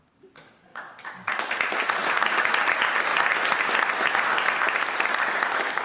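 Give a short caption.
Audience applauding in two rounds.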